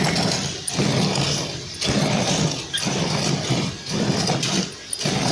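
Cow being milked by hand into a steel pot: squirts of milk hitting the pot in a steady rhythm, about one a second.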